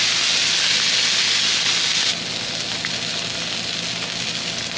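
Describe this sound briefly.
Beef smash burger patties sizzling steadily on a hot gas flat-top griddle.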